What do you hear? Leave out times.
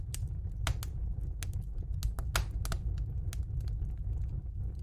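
Wood fire burning in a fireplace: irregular crackles and sharp pops over a steady low rumble of the flames.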